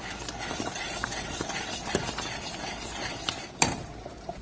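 A metal spoon stirring thick, hot cherry jam in a steel pan, with scattered clinks of the spoon against the pan. The sharpest clink comes near the end. This is the final mixing of the cooked jam after agar has been stirred in.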